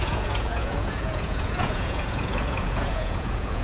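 Street noise at a busy bus park: a steady low rumble of road vehicles, with voices of people talking in the background.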